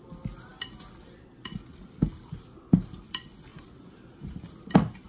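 Hands kneading sticky cassava-starch (polvilho) biscuit dough in a glass bowl: irregular squelching and soft thumps of dough and hands against the glass, with a few sharp clicks. The loudest thump comes about five seconds in.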